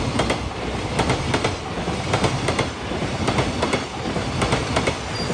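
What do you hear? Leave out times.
Freight train hauled by an EF210 'Momotaro' electric locomotive, a long rake of container wagons passing close by. A loud steady rumble with a rapid clickety-clack of wheels over the rail joints.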